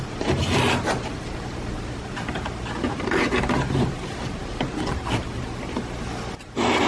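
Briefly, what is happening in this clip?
Small laser-cut plywood kit parts handled and pressed into their slots.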